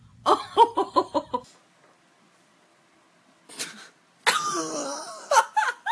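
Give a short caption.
Cats meowing.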